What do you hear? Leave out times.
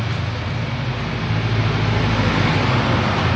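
Steady low engine rumble, like motor traffic going by, swelling and fading.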